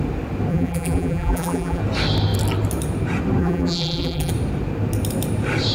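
Computer mouse clicking several times, some clicks in quick pairs like double-clicks, over faint room tone.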